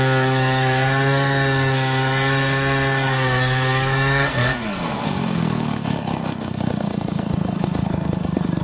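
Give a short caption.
Stihl 070 two-stroke chainsaw ripping a log lengthwise in a freehand milling cut.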